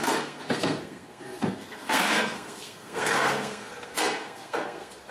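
A series of knocks and bumps with some scraping, about six sudden strikes over a few seconds, each dying away quickly; the loudest comes about one and a half seconds in.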